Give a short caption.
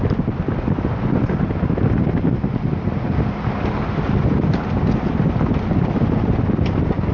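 Wind buffeting the microphone of a camera mounted on the outside of a Nissan X-Trail driving on a gravel road, over a steady rumble of tyres on the gravel. Small ticks of loose stones are scattered through it.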